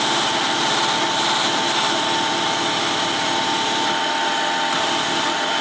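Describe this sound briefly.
A steel bar pressed hard against a spinning felt polishing wheel coated with dried abrasive glue and polishing paste: a steady rasping rub with a constant high whine.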